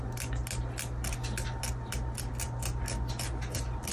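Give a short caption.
Fingers picking and snapping old leaf stubs off an African violet's stem.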